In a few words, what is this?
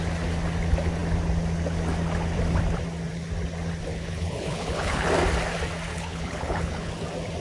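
waves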